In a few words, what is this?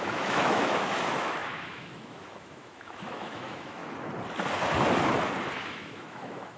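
sea waves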